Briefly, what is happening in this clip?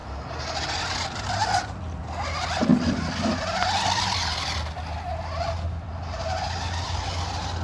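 Toy remote-control stunt car's small electric motors and gears running in repeated short spurts, stopping and starting as it drives, turns and flips in snow.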